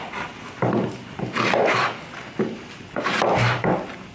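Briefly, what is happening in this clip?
Large kitchen knife slicing through an onion on a wooden cutting board: irregular strokes, each ending in a knock of the blade on the wood, with short scraping sounds between them.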